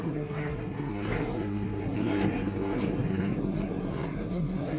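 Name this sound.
aircraft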